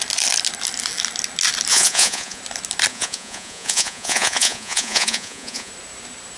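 Foil trading-card pack wrapper crinkling and tearing in quick irregular bursts as the pack is torn open and the stack of cards is pulled out. The crackling stops about five and a half seconds in.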